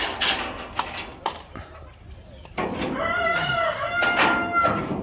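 A rooster crowing once, a long call of about two seconds starting near the three-second mark. It is preceded by two sharp knocks about half a second apart.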